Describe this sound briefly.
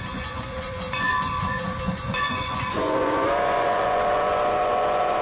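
Steam locomotive No. 90, a Baldwin 2-10-0, approaching with its bell ringing steadily over the rumble of the train.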